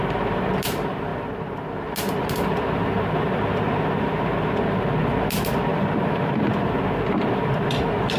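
About six sharp clicks at uneven intervals from an electric mosquito bat being held and tested, over a steady background hum.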